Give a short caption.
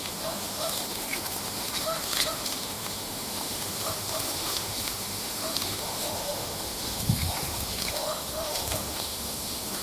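Light beer trickling in a thin, faint stream from a glass jar onto layered raw vegetables in a cast-iron kazan.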